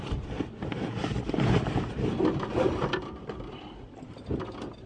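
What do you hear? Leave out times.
Clothing and a bag rustling inside a vehicle cab, with scattered sharp clicks and knocks as gear is handled on the seat.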